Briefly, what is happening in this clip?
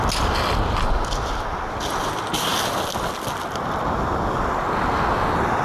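Surf washing on a shingle beach with wind on the microphone.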